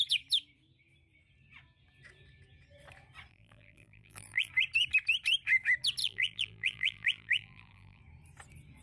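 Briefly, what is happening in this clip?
Male greater green leafbird (cucak ijo) singing.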